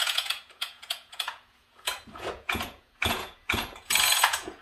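Two-stroke chainsaw's recoil starter pulled in a quick series of short strokes, the rope and starter ratcheting as the engine turns over against compression. It is being turned over by hand to check the compression of a scored cylinder, which still has some.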